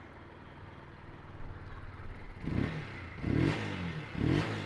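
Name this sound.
motorcycle engine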